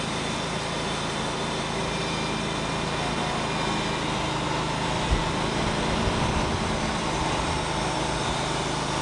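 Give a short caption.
Wood-Mizer LT35 portable band sawmill running steadily.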